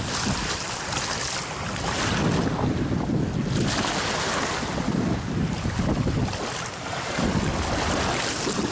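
Wind gusting across the microphone in uneven buffets, over the lapping of shallow sea water.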